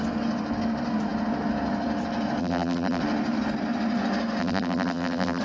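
Single-drum road roller's diesel engine running steadily, with a strong low hum.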